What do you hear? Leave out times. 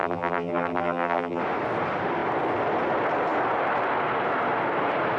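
Jet airliner engine noise.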